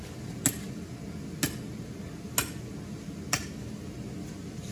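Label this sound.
hammer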